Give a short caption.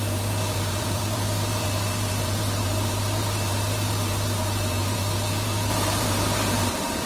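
AlterG Anti-Gravity Treadmill running, its blower keeping the sealed air bag pressurised.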